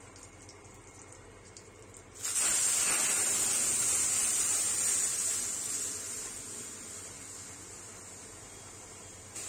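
Cooked dal poured into a wok of hot oil with fried spices and a dried red chilli: a sudden loud sizzle about two and a half seconds in that slowly dies down. Before it the tempering sizzles faintly, and near the end a spatula clatters in the wok as the dal is stirred.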